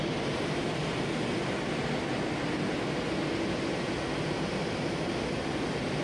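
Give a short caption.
Large vertical electric motors driving water-supply pumps of about 450 HP, running with a loud, steady hum and rush and a faint low tone underneath.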